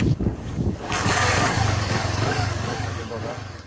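A motorcycle engine running at idle, with a steady low rumble that fades out near the end.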